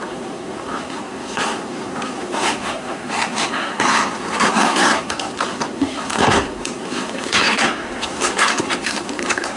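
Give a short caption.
A padded paper mailer being cut open with scissors and handled: snips and crinkling of the envelope, with scattered sharp clicks and short rustles as the package is worked open and the box inside is pulled out.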